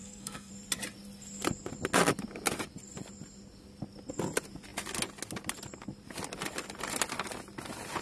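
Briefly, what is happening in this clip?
Packaging rustling and crinkling in irregular bursts as a pack of half-cooked chapatis is handled and opened.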